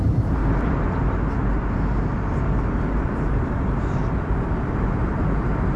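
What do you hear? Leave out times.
Steady cabin noise of an Airbus A321neo in cruise: a constant roar of airflow and its CFM LEAP-1A engines heard from inside the cabin by the wing.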